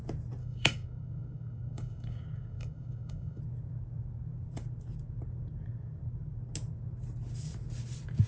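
Fingers handling paper stickers and planner pages: a few sharp light clicks and ticks, the loudest about a second in, then paper rubbing near the end, over a steady low hum.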